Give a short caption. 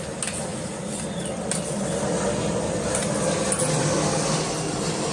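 Metal spoon stirring coconut milk in a stainless steel bowl, with scattered light clinks and scrapes against the steel. A steady low hum runs underneath.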